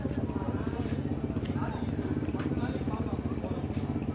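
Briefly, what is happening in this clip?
An engine running steadily close by.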